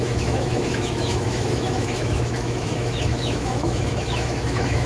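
Chickens clucking and peeping, a run of many short, falling high-pitched chirps, over a steady low hum.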